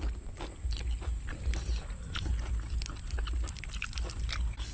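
Close-miked chewing: irregular crunchy bites and wet mouth clicks from people eating raw yardlong beans and meat salad, over a steady low rumble.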